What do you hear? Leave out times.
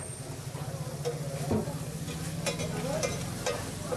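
Masala-coated fish steaks sizzling as they fry in oil in a wide pan, while a slotted metal spatula turns them, scraping and clinking against the pan several times. A low steady hum runs underneath.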